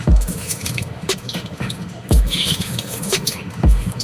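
Close-up wet chewing and mouth smacking from someone eating a bite of cheeseburger. Three soft low thumps come at intervals of about a second and a half, with a few small clicks between them.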